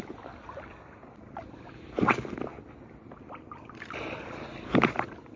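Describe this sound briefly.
Shallow seawater washing and lapping.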